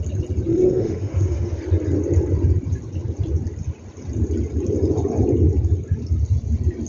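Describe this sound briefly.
Wind buffeting the microphone: an uneven low rumble that swells and dips.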